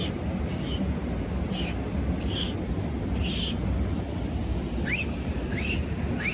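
A series of short, high-pitched animal calls, one every second or less. The first several are hoarse, and the last three are quick rising chirps. A steady rush of river water runs underneath.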